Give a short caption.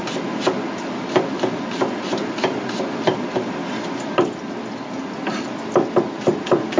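Kitchen knife slicing green onion into thin rings.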